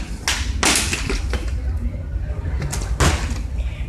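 A few light knocks from the plastic water bottle being handled, then one sharper thump about three seconds in, as the partly filled bottle is flipped and lands on a leather chair seat.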